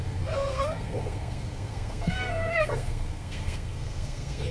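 Tabby cat meowing three times: a short call near the start, a longer, louder one about halfway, and a brief rising one at the end.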